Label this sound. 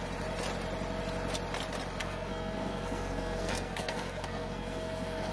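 tractor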